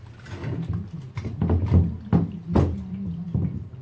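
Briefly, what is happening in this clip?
Knocks and clunks of an old wall clock's metal movement in its frame being turned over, set down and handled on a wooden workbench.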